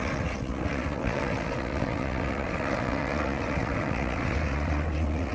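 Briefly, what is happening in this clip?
Gas torch burning with a steady, continuous rushing noise as its flame singes the leftover feathers off a plucked duck.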